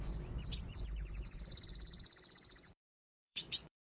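Caged sunbird singing: high whistled notes that slide up and down, then a rapid, even trill for about two seconds that stops abruptly, followed by short notes after a pause.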